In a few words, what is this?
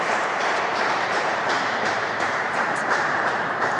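applause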